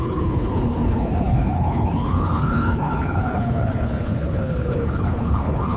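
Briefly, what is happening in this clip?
Siren wails over a steady hiss: one long, slowly falling wail with other wails rising across it.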